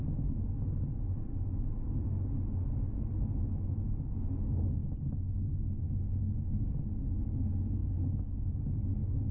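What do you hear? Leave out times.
A car driving, its engine and tyres giving a steady low rumble.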